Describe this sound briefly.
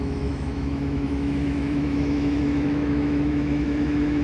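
A steady engine hum at an airport: a low drone with a higher tone that climbs slowly in pitch.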